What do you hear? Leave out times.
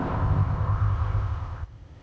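Chevy HHR SS's turbocharged 2.0-litre four-cylinder, breathing through a Magnaflow aftermarket exhaust, idling and revved in place: three quick revs that rise and fall.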